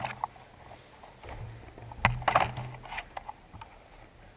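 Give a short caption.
Many irregular sharp knocks and clicks inside a steel shipping container.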